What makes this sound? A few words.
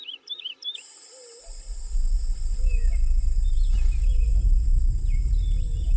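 birds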